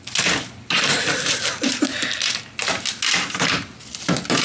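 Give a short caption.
Chocolate pretzel bark being broken apart by hand on a parchment-lined sheet pan: irregular snaps and cracks of the set candy coating, with crunching pretzels and crinkling parchment.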